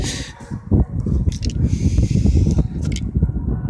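Aerosol can of orange spray paint hissing in short bursts, with a few light clicks, over a low wind rumble on the microphone.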